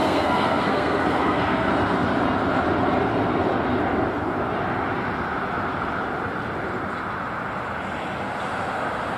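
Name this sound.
jet airliner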